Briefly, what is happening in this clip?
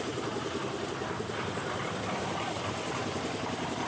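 Engine of a portable concrete mixer running steadily, with a fast, even knocking pulse.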